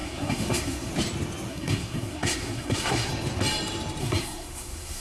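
Wheels of a moving Duronto Express passenger train clacking over track joints: a run of sharp knocks at uneven intervals, loudest just past the middle, over the steady rumble of the running train. The knocks stop near the end.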